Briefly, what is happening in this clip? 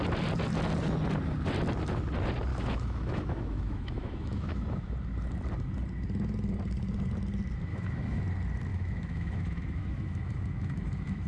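Wind rushing over the microphone of a Suzuki Raider 150 Fi ridden at about 100 km/h.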